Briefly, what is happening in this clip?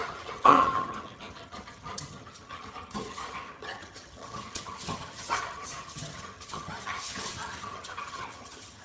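Golden retriever panting in quick, light breaths.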